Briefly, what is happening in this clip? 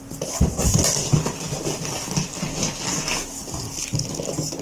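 Hands rummaging in a cardboard shipping box of beer bottles: cardboard and packing material rustling and scraping.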